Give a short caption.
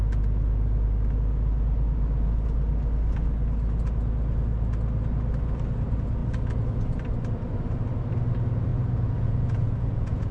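Cab interior of a new Scania truck on the move: a steady low engine drone with road rumble.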